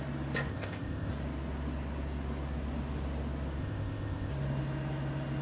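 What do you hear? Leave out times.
Diesel engines of a Bobcat mini excavator and a backhoe loader running steadily while they work a large boulder, with a few sharp knocks and clanks.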